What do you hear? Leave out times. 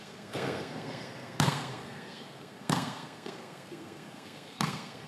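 A basketball bouncing on a concrete court: about six sharp thuds at uneven intervals, each with a short echo.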